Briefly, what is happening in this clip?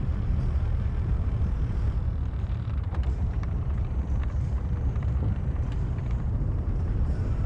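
Velomobile rolling along a paved city street: a steady low rumble of the tyres and the hollow shell.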